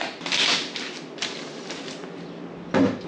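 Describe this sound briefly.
Plastic protective film crinkling as it is peeled off a 3D printer's glass front door.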